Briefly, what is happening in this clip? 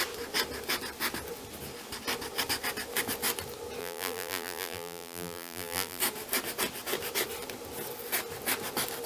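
Kitchen knife scraping and cutting through the flesh and seeds of a small pumpkin to hollow it out: a run of quick scratching strokes.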